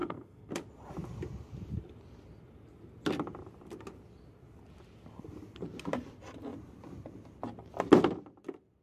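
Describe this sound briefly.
Wire cutters snipping wires off a CRT television's circuit board: sharp snips and clicks at irregular intervals, with the rustle of the cut wires being handled between them.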